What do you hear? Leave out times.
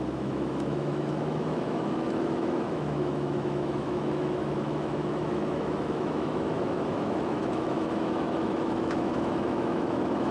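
A car heard from inside its cabin pulling away from a stop and accelerating.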